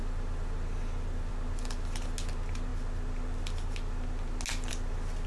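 A few soft clicks and crinkles as packaging from the subscription box is handled, the loudest click about three-quarters of the way through, over a faint steady hum.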